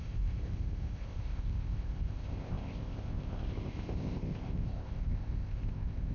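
Loud, steady low rumble of wind buffeting the phone's microphone, mixed with the running noise of the vehicle they are riding.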